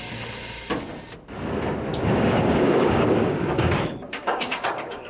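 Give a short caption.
Rear lift ramp of a bus car-hauler conversion coming down onto the ground. There is a knock.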